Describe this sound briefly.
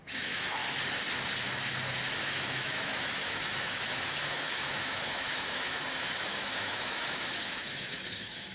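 Steady hiss of breath blown hard through a short plastic tube.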